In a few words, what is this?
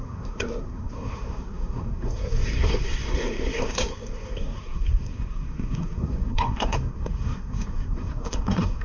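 water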